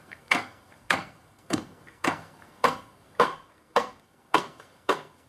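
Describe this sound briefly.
Cast cylinder block of a Kawasaki ZZR1100 inline-four being knocked down by hand over its pistons.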